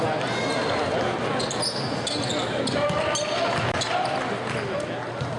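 A basketball bouncing on a hardwood court during play, over the steady chatter and voices of an arena crowd echoing in a large hall.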